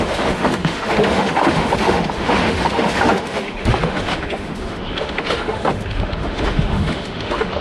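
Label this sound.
water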